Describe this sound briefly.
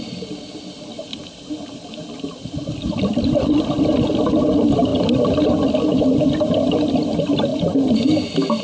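A scuba diver breathing through a regulator underwater.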